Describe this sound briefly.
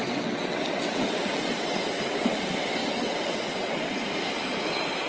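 HSB narrow-gauge steam train passing close by.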